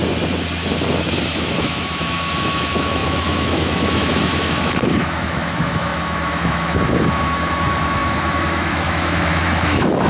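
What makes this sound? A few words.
tamping machine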